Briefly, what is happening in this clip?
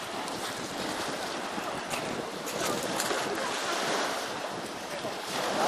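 Steady wind rushing across the microphone.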